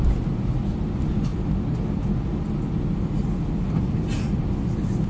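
Steady low rumble inside the passenger cabin of an Airbus A320 taxiing before takeoff, its engines running at low power. A few faint clicks, and a brief rustle about three and a half seconds in.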